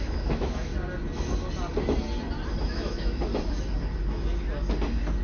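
JR Kyushu Seaside Liner train running, heard from inside the car: a steady low rumble with a knock from the wheels about every second and a half.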